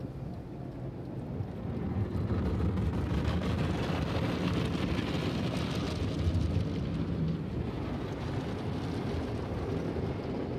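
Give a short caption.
Water spray and the cloth brushes of a Belanger tunnel car wash scrubbing over a car's windshield and body, heard from inside the cabin.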